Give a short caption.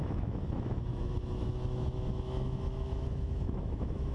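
Heavy, steady wind buffeting on a microphone mounted on a 2005 Suzuki GSX-R1000 at track speed.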